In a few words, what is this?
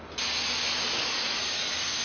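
aerosol spray can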